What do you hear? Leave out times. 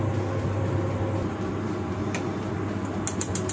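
Pot of rice porridge simmering over a gas stove burner: steady bubbling and burner noise with a low hum.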